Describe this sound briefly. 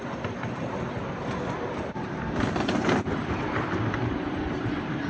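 Miniature railway passenger train running along the track, heard from a ride-on carriage: a steady rumble of wheels with frequent clicks over the rail joints.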